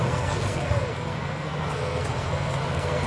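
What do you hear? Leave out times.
Diesel engine of a heavy demolition machine running steadily at a low, even pitch.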